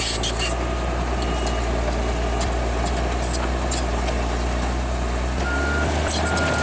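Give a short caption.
Crawler bulldozer's diesel engine running as it pushes and grades soil.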